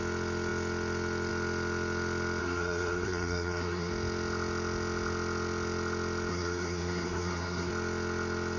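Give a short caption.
Small air compressor running with a steady hum.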